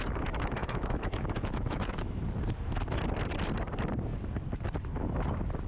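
Wind buffeting the microphone of a camera on a moving vehicle: a loud, steady rush broken by gusty crackles, over the low rumble of the vehicle.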